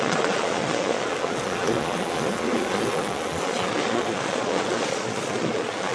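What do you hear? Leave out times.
Steady sloshing and splashing of water as a herd of African elephants wades through a shallow river channel, with wind buffeting the microphone.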